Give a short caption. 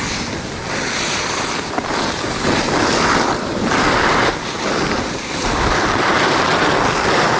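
Skis scraping over hard, somewhat icy snow on a downhill run, mixed with wind buffeting the microphone.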